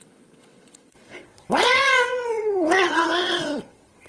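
A cat's long, drawn-out meow, about two seconds long, starting a little before halfway. It rises in pitch, then slides down in a second, lower part.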